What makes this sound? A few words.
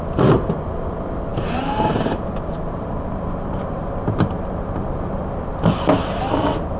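cordless drill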